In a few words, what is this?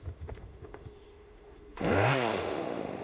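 chainsaw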